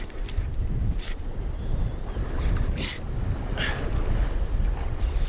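Wind buffeting the microphone over open sea chop, with a few brief splashes of water.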